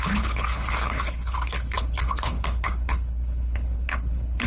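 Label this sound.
pouring water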